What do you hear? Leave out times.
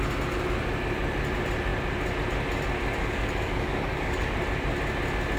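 Large diesel bus engine idling steadily.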